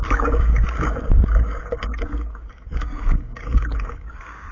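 Seawater sloshing and splashing around a half-submerged camera bobbing at the surface, with a deep, uneven buffeting and irregular splashes and knocks as waves wash over the housing.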